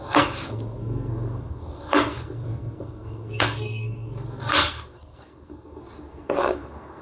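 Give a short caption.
Kitchen knife cutting peeled potatoes into chunks, each stroke ending in a sharp knock of the blade on the surface beneath.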